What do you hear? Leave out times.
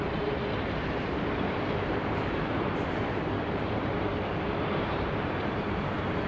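Twin turbofan engines of an Airbus A330 MRTT (RAAF KC-30A) tanker, General Electric CF6-80E1 engines, running during the final approach, touchdown and rollout. The noise is loud and steady throughout.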